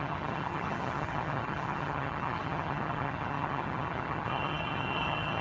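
Steady city traffic noise heard from high above a busy downtown street, a constant low rumble and hiss of cars. Near the end a short high-pitched tone sounds for about a second.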